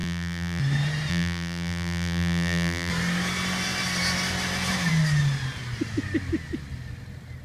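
Jeep engine revving under load as the vehicle crawls up a rutted forest slope off-road. The revs rise briefly about a second in, then climb and hold for a few seconds before dropping back about five and a half seconds in.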